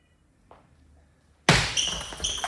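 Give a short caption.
Table tennis rally.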